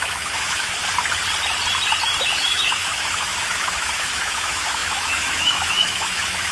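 Steady, fairly faint rush of flowing water, like a stream, with small scattered drip-like ticks and a few faint high chirps.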